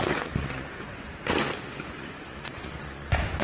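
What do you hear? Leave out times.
Aerial firework shells bursting in a display, heard at a distance.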